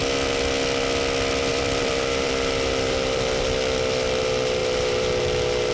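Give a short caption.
Motorcycle engine running at a steady cruise.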